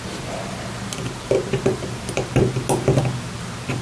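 Small clicks and scrapes of fingers handling and turning the metal barrel and rings of an old Soviet I50U-1 enlarger lens, a quick string of light ticks starting about a second in.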